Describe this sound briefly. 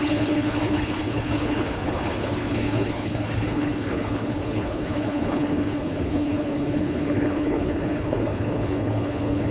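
Boeing 747-400 freighter's jet engines running at taxi power as it rolls past: a steady rush with a constant whine and no change in thrust.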